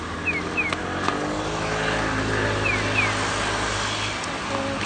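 A motor vehicle's engine running close by, a steady low hum that builds about half a second in and stays strongest through the middle.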